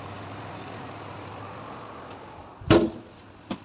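A steady low hum, then about three seconds in a single loud thump of an oven door shutting, followed by a lighter click.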